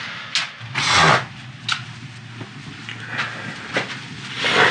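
Kitchen handling noises: a few light clicks and knocks and two louder rustling scrapes as a pot and a mug are handled and set down and someone moves about.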